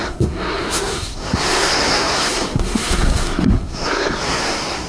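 A few light knocks and clicks as a cordless drill and a plywood sheet are handled, over a faint steady hiss; the drill is not running.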